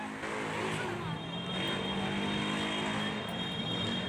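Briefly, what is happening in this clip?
Motorcycle and scooter engines running.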